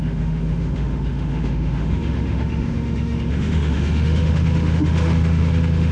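Old camper van's engine running at low speed, heard from inside the cab. Its low note changes partway through and it gets a little louder.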